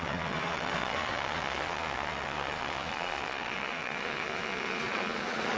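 Motor vehicle engine running steadily, with a hiss of road noise over it; it cuts off suddenly near the end.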